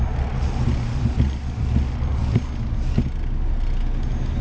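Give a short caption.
Steady wind rushing over the microphone and road rumble from a camera riding fast downhill on wheels.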